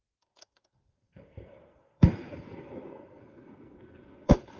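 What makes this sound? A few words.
rifle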